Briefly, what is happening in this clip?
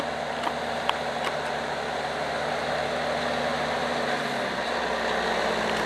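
John Deere 6320 tractor's four-cylinder diesel engine running steadily under load while pulling a four-furrow plough.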